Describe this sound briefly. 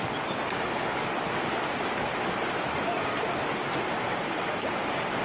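Steady rushing outdoor noise of wind and small lake waves, with no distinct events.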